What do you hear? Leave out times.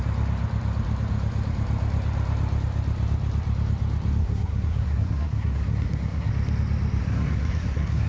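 Suzuki GSX1400's air/oil-cooled inline-four idling steadily through an aftermarket exhaust.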